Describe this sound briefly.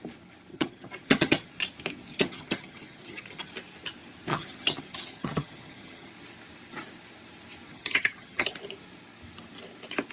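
Wooden spoon stirring a cooking carrot barfi mixture in a frying pan, scraping and knocking irregularly against the pan over a steady sizzle.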